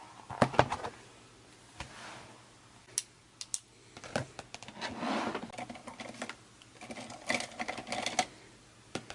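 Stationery being handled on a desk: irregular small clicks, taps and rustles as a notebook, a pen and highlighters are moved and set down, with a louder cluster of clicks about half a second in.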